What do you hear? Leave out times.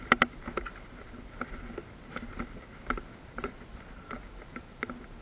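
Scattered sharp clicks and knocks of gear and footing close to a body-worn camera as a player moves over rubble.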